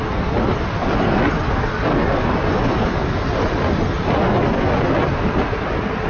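A car driving along the road, heard through a dash cam: a steady rumble of tyre and engine noise that rises and falls a little.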